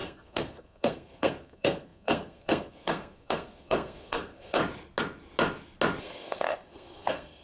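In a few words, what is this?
hammer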